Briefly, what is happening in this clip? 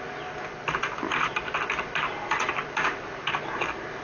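Typing on a computer keyboard.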